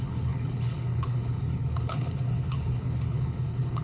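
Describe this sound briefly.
Metal spoon clicking and tapping against a plastic jar while scooping out aloe vera gel.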